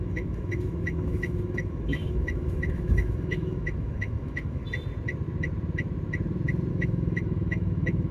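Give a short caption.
Car interior in slow stop-and-go traffic.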